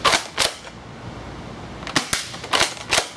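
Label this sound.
airsoft shotgun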